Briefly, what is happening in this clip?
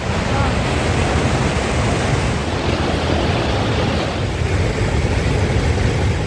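Steady outdoor rushing noise with a strong low rumble.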